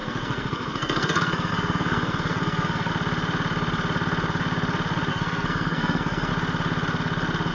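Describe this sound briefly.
Go-kart engine running steadily as the kart is driven along the track, heard from on board, with a few brief knocks over it.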